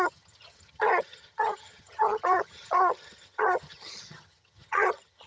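Hunting hounds barking, about eight short barks in quick succession with a pause before the last one: the hound giving voice while working a wild boar trail.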